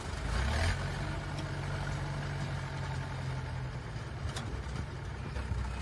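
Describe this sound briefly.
Backhoe loader's diesel engine running and revving under load as it dumps soil and digs its front bucket into a dirt pile. A reverse alarm beeps in a few short stretches, and there are a few sharp clunks.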